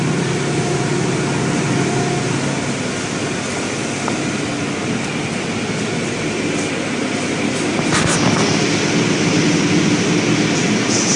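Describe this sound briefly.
Automatic car wash machinery running: cloth wash strips and brushes scrub a foam-covered car against a steady wash of mechanical noise.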